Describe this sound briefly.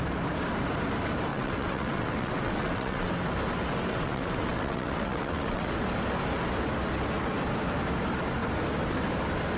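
The four Wright R-1820 Cyclone radial engines of a B-17 Flying Fortress drone steadily in flight, heard from inside the fuselage, with propeller and airflow noise.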